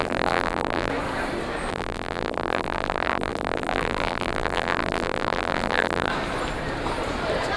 From the Plaza to the underground mall department stores, The crowd, Binaural recording, Zoom H6+ Soundman OKM II